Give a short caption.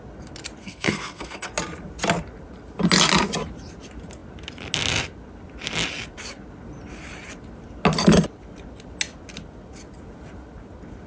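Small plastic model parts and hobby tools (tweezers, file) being handled.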